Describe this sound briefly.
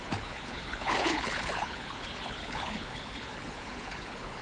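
Shallow stream water running and trickling over rocks.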